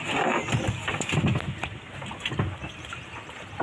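Wet fishing net being hauled and handled in a wooden outrigger canoe: a rustle of mesh early on, then scattered clicks and knocks against the hull, the sharpest about one and a half seconds in.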